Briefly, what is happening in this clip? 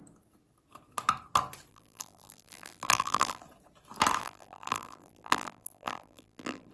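Turkestan clay being bitten and chewed close to the microphone.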